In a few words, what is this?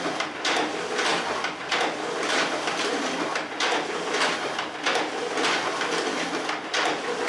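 document feeder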